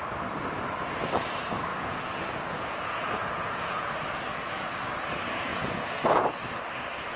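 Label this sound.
aircraft engine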